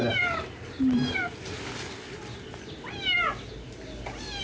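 A kitten meowing four times, each call high-pitched and falling in pitch.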